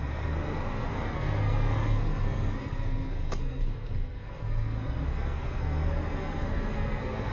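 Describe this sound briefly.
Saurer 10DM 6x6 army truck's diesel engine running while driving, heard from inside the cab, its deep rumble swelling and dipping as gears are changed on the semi-automatic gearbox.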